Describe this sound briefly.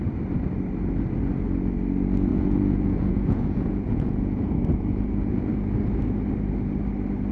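Motorcycle engine running steadily in fourth gear at about 40 mph, with wind and road noise, heard from the rider's seat.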